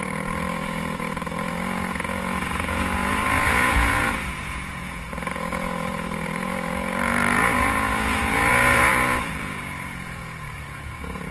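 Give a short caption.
Dirt bike engine revving up and down as the rider works the throttle, with several louder bursts of acceleration, over a low wind rumble on the helmet-mounted microphone.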